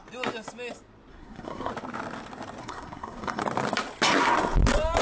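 Skateboard wheels rolling over brick paving and getting louder, then a loud scrape as the board hits and grinds along a metal bench, about three and a half seconds in. A strong, steady pitched sound is held near the end.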